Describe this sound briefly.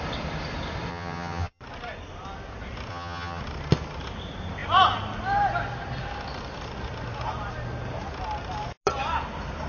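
Sound of an amateur football match on the pitch: players and spectators shouting and calling over a steady background hum.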